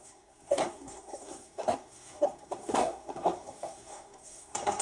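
Paintbrush being worked against a wall: a string of short, irregular brush strokes and light scrapes as paint is cut in along the trim.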